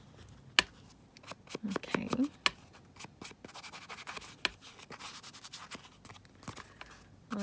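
Ink pad rubbed along the edges of a paper journaling card: soft scratchy rubbing with a few light clicks and taps.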